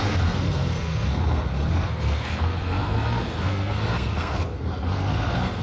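Off-road motorcycle engines running at low speed, the engine note rising and falling with the throttle as the bikes are ridden through a tight coned course.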